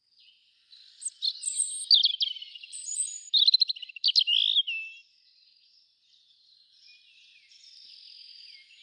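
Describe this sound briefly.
European robin singing: phrases of high, quickly changing warbled notes, with short pauses between groups.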